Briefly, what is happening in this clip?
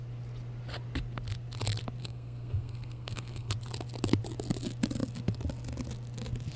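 Adhesive tape stuck on and peeled off a foam-covered microphone at close range: irregular sticky crackles and sharp peeling clicks.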